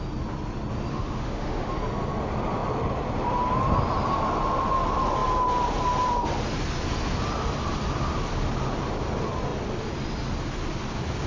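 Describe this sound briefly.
Hurricane-force wind howling, with a thin whistle that wavers irregularly up and down in pitch.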